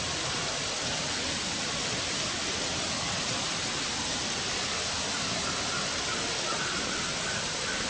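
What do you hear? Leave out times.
Steady, even hiss of background noise with a faint constant high whine; no distinct sound stands out.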